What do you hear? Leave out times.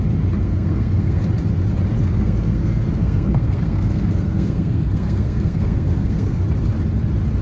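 Cabin noise in a Boeing 777-200ER slowing on the runway after touchdown: a loud, steady low rumble of the wheels and GE90 engines that eases off slowly.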